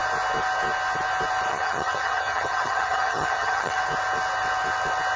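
Steady hiss with two constant whining tones and a fast, irregular low crackle: the background noise of a worn analogue soundtrack.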